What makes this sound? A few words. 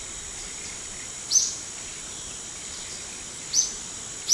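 bird and insects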